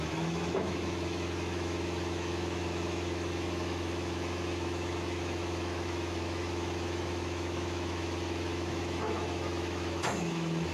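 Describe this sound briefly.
Scania truck's diesel engine revved up from idle and held at steady high revs while it works the side loader's hydraulic crane.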